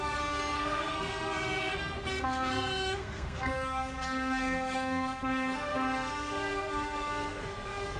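Truck air horns sounding in long held blasts, several tones at once, over the low rumble of passing trucks' diesel engines. The horn chord shifts in pitch a couple of times, and the longest blast runs from about four seconds in to past seven.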